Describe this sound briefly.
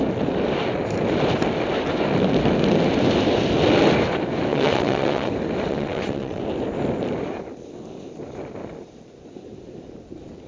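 Snowboard sliding and carving over snow, a continuous rushing scrape mixed with wind buffeting the microphone.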